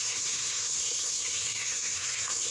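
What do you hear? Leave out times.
Chopped onion and tomato sizzling in hot oil in a pot, a steady hiss, while a wooden spatula stirs them with faint scraping ticks against the pot.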